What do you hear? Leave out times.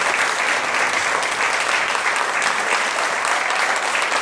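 Theatre audience applauding a curtain call.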